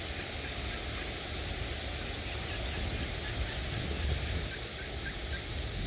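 Mallard duck family on the water calling softly: a quick run of short, evenly spaced calls, about three a second, clearest near the end. Under them is a steady low rumble of wind on the microphone and the shallow stream running.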